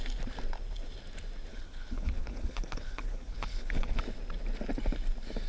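Feet and hands scrambling up a loose, dry dirt bank: irregular scrapes, crunches and knocks heard up close on a body-worn camera, over a steady low rumble of wind and handling noise.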